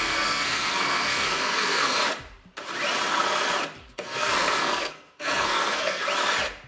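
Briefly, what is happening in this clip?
Cordless drill boring holes through a fibreglass motorcycle fairing, running at a steady high whine.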